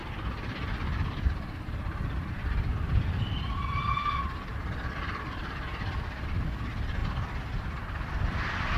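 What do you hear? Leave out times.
Steam locomotive working a train uphill.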